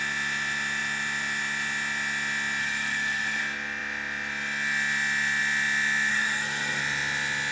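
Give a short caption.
Tormach CNC mill spindle driving a Shear Hog cutter through aluminum in an aggressive first cut, with a steady high-pitched ring of chatter.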